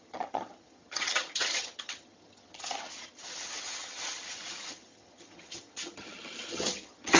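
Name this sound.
knife chopping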